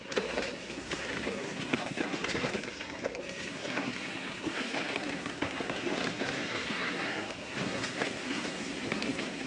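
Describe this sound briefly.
Norco Sight mountain bike riding fast down a rough trail: steady tyre and drivetrain noise over dirt, broken by frequent sharp rattles and knocks as it hits roots and rocks.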